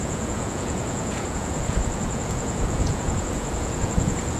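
Gusty thunderstorm outflow wind buffeting the microphone in low rumbling swells, over a steady high-pitched tone.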